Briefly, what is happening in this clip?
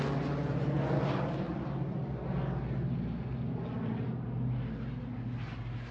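Jet aircraft engines at take-off power passing by, swelling and fading in several waves.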